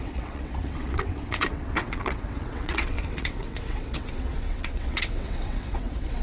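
Light, irregular metallic clicks and taps of small hydraulic valve parts being handled at an excavator's control valve block, over a steady low rumble.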